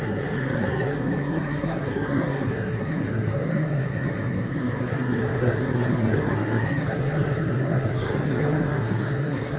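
Steady road noise from riding a motorbike through city traffic: the bike's engine running with wind and the surrounding traffic.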